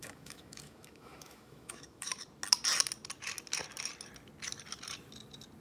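Light clicks and small metallic taps of a pocket hammer multi-tool being handled, coming in scattered bursts that are busiest about halfway through.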